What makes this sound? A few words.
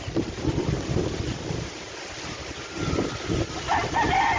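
rooster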